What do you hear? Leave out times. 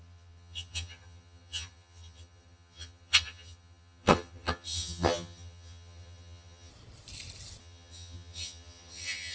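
A string of scattered sharp cracks and knocks with a few short rustles, typical of palmyra sprouts being chopped and peeled by hand.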